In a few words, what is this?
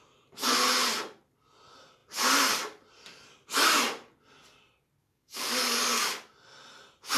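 blowing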